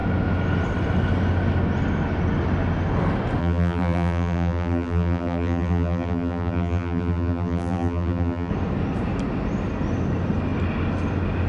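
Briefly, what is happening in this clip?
Steady low drone of marine diesel engines from a harbour tug pushing against a large container ship's hull and from the ship itself during berthing.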